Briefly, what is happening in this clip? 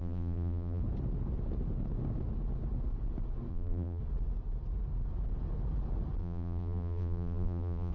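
Audi RS4 B5's 2.7-litre twin-turbo V6 running under way at a steady pace, a loud continuous low rumble with wind buffeting the microphone.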